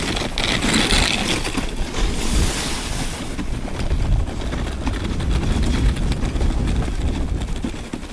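Moving dog sled: the runners hiss and scrape over snow, with a steady low rumble of wind and jolting on the microphone.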